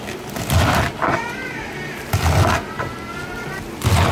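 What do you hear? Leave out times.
Chef's knife cutting through a pile of leafy greens (spinach, amaranth and lamb's quarters) on a plastic cutting board.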